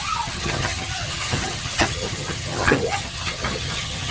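Frog meat frying in oil in a stainless pan, sizzling steadily, while a metal spatula stirs it. There are two sharper clacks of the spatula against the pan, about two and three seconds in.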